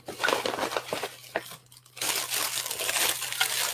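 Wrapping crinkling and rustling as something is unwrapped by hand, in two stretches with a short pause about two seconds in.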